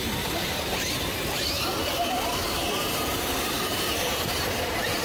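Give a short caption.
Steady hiss of noise with a few faint, brief voice fragments.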